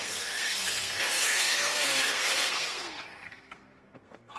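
Angle grinder working steel tube: a harsh grinding for about three seconds, then the motor winding down with a falling whine. A second short burst of grinding near the end.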